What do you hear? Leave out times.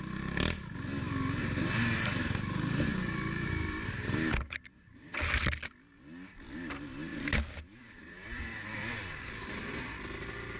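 Dirt bike engine revving up and down with the throttle, its pitch rising and falling continually, with sharp knocks and rattles now and then.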